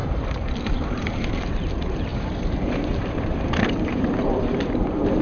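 Steady rolling rumble of wheels on a concrete sidewalk, mixed with wind on the microphone, with a few light clicks.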